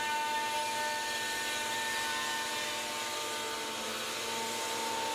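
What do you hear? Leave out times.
Five-axis CNC router spindle running at a steady high pitch while its bit cuts pressed plywood, with the rasp of the cutter in the wood under the whine.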